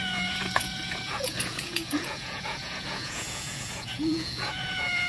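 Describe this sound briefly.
Labrador playing in a garden hose spray: the hiss of the spraying water, a few short snaps and chuffs, and two long, steady whines.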